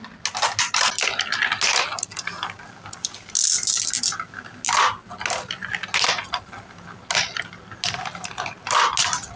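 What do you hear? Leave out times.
Glass marbles rolling and clattering down a plastic marble-run track: a rapid, irregular string of small clicks and rattles as they tumble through the chutes and steps.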